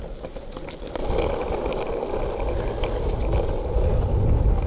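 Longboard wheels rolling on asphalt as a husky tows the rider: a steady rolling rumble that grows louder about a second in as it picks up speed.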